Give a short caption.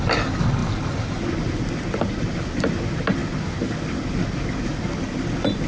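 Glass tea glass, saucer, fork and crockery clinking and tapping on a wooden table, a dozen or so short sharp clinks.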